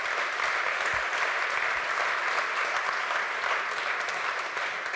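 Audience applauding, a steady dense clapping that eases off near the end.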